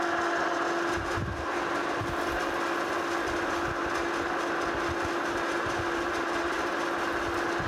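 Metal lathe running steadily with a steel plate spinning in its chuck: an even machine hum holding one constant tone, with no cut being taken.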